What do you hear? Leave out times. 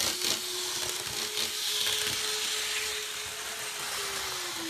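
Electric motor of a Kato N scale GE C44-9W model diesel locomotive running on its track.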